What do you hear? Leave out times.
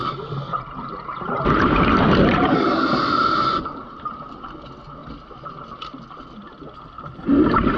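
Scuba diver breathing underwater through a regulator.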